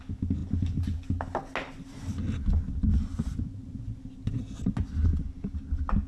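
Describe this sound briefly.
Camera handling noise as the camera is carried in closer: scattered clicks, scrapes and low bumps over a steady low hum.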